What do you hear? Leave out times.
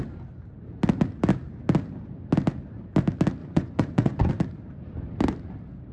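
Fireworks display.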